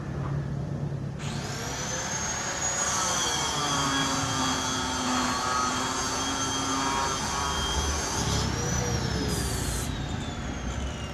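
Angle grinder starting up about a second in and cutting into iron rod, its high whine sagging in pitch under load. A little before the middle it is lifted off and switched off, and the whine falls steadily in pitch as the disc spins down.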